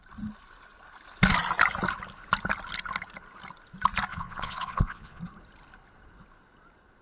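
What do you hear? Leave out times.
Small waves washing over a camera held at the waterline in shallow surf: sloshing and gurgling water, with irregular bursts of splashing as waves break over it.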